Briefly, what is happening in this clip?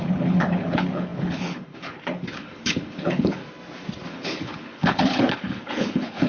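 Irregular knocks and metallic clanks as a log is shifted and reclamped on the steel bed of a Wood-Mizer LT15 sawmill.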